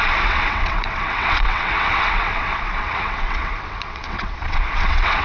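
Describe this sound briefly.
Mountain bike descending a dirt trail, heard from a camera on the bike: a steady rush of tyre and wind noise with rumble and occasional knocks.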